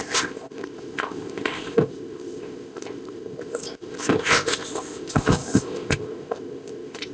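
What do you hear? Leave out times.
Scattered small clicks, taps and short rustles of handling close to the microphone, over a faint steady low hum.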